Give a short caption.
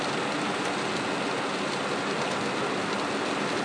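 Heavy rain falling on a car's roof and windshield, heard from inside the cabin, over the steady noise of tyres running on a soaked expressway.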